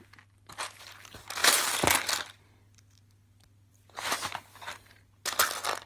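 Loose LEGO pieces rattling and scraping as a hand rummages through them in a cardboard box, in several short bursts; the loudest comes about one and a half seconds in.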